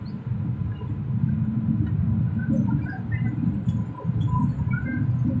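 Running rumble of a passenger train coach on the rails, a steady low noise that rises and falls, with scattered faint chirps above it and a brief sharp hiss near the end.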